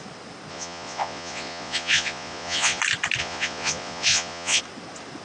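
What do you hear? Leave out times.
Typing on a computer keyboard.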